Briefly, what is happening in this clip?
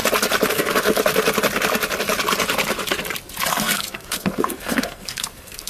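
Water mixed with molasses being scooped up and poured back into a metal basin, splashing and trickling in uneven spells as the solution is mixed.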